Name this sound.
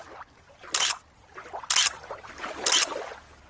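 water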